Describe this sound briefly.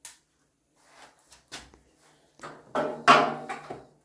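Knocks, clatters and scrapes of hands working inside a steel battery rack cabinet, fitting cables to Pylontech US3000C battery modules.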